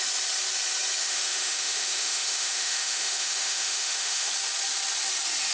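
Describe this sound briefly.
2x72 belt grinder running with a titanium knife handle and backspacer pressed against the belt, a steady grinding hiss as the backspacer is trimmed.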